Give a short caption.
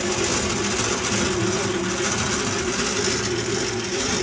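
Merkur construction-set model of a single engine cylinder running.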